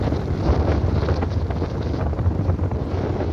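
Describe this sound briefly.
Wind buffeting the microphone over the running of a motorbike ridden along a road, with a low steady rumble.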